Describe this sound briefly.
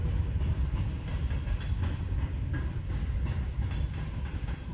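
Freight cars of a passing mixed freight train rolling by close, with a steady low rumble of steel wheels on rail and clickety-clack over the rail joints.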